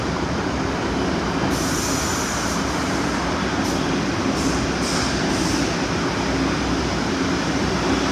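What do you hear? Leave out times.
New York City subway train standing at an underground platform with its doors open: a steady rumbling hum of the train echoing in the station.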